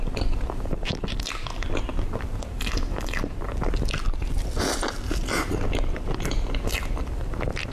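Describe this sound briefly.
Close-miked biting and chewing of soft, cream-layered chocolate crepe cake eaten by hand: wet mouth sounds and many small clicks, with a few louder bites scattered through.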